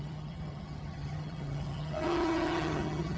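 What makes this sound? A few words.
train horn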